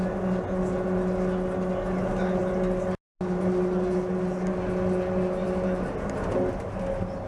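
Driverless airport people mover running at speed: a steady electric motor whine made of several held tones over rolling noise. The sound cuts out completely for a moment about two and a half seconds in.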